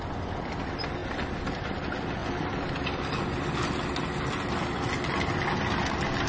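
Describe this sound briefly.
John Deere tractor's diesel engine working under load as it pulls a Kverneland five-furrow plough through the soil, with many small clicks and rattles from soil and stones on the plough bodies.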